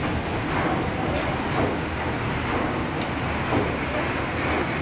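PS Waverley's 1946 Rankin & Blackmore triple-expansion steam engine running, its cranks and connecting rods turning with a steady mechanical churning. Heard close up in the engine room.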